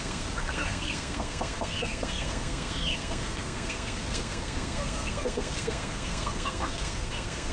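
Chickens clucking faintly, with a few short low clucks about two seconds in and again near six seconds. Small high chirping calls come in the first few seconds.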